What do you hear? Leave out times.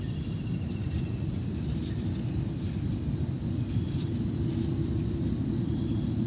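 Insects droning steadily on one high note, over a low steady rumble.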